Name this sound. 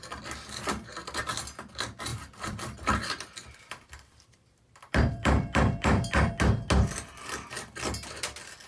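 hammer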